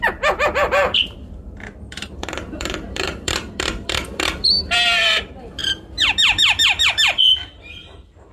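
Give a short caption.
Javan myna singing vigorously.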